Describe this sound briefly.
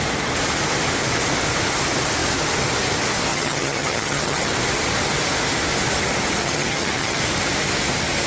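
Waterfall pouring down a rock face and cascading over boulders: a steady, even rush of water.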